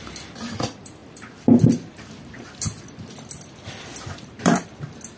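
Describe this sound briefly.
Close-up mouth sounds of a person eating rice by hand: wet open-mouthed chewing and lip-smacking as a string of short irregular clicks.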